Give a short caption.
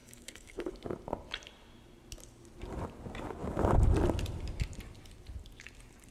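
Hands squeezing and squishing wet gym chalk mixed with water in a bowl, with irregular wet squelches and crackles.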